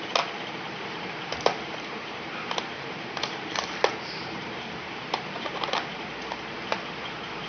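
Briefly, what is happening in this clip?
Marbles clicking against each other and on a plastic brainvita (peg solitaire) board as they are jumped and lifted off: short, sharp clicks at irregular intervals, sometimes two or three in quick succession, over a steady background hiss.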